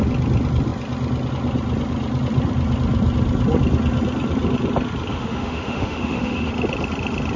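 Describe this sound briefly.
Wooden long-tail fishing boat's engine running steadily under way.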